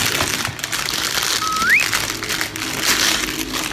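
Clear plastic packaging bag crinkling as it is handled and pulled off the ring light's phone holder, in a run of rustles and crackles, with a brief rising tone about halfway through.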